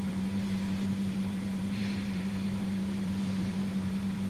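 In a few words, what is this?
hum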